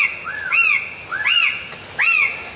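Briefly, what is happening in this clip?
Male birds-of-paradise calling at a display tree: loud short calls, each rising and falling in pitch, repeated in quick series.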